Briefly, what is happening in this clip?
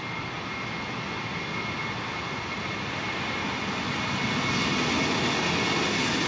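Boeing 737 turbofan engines as the jet moves past: a steady high whine.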